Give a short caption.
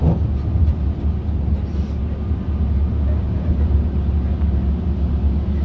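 Sightseeing land train's engine running steadily as it drives along, a low drone with road rumble.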